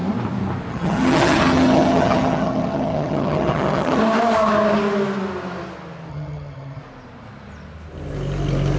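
V8 sports cars accelerating away one after another, their engine notes rising and falling through the gears. About two-thirds through it goes quieter, then another engine revs up near the end.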